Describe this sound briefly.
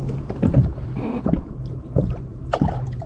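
Irregular knocks and thumps of gear being handled aboard a small fishing boat, over a steady low hum.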